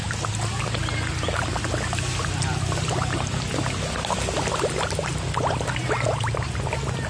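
A crowd of koi splashing and gulping at the water's surface: a busy, irregular patter of small splashes and slurps over a steady low rumble.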